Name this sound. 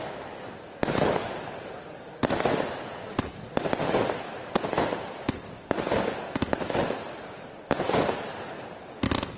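fireworks cake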